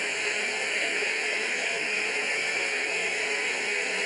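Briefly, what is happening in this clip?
Steady hiss of a Soko G-2 Galeb's Rolls-Royce Viper turbojet and rushing airflow, heard inside the cockpit in flight.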